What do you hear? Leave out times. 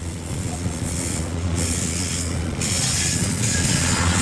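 Container wagons of a freight train rolling past on the rails.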